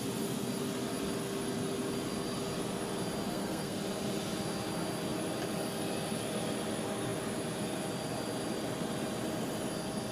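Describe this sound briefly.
Steady jet-turbine noise.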